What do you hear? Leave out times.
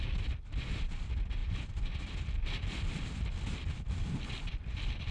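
Wind buffeting the camera's microphone: a loud, gusting low rumble with a hiss above it, cutting out for a moment a few times.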